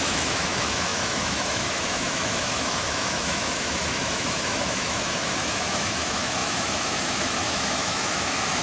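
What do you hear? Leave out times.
Waterfall in full flow, running high with water, its fall onto the rocks giving a steady, unbroken rush.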